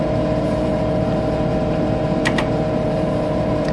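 Steady electrical hum of a Tektronix 4054A vector graphics computer running, with a few soft key clicks on its keyboard: one at the start, two close together about two and a half seconds in, and one near the end.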